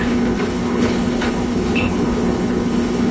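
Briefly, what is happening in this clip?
Light clinks and taps of a ceramic mug and metal spoon on a wooden table over a steady low hum.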